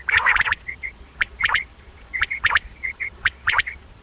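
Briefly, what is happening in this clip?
Common quail calling over and over.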